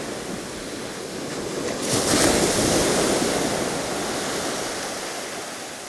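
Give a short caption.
Sea waves breaking and washing up a sandy beach.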